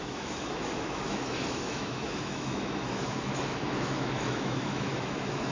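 Vintage R33/R36 subway train running on the rails: a steady rumble with a low hum that grows a little louder.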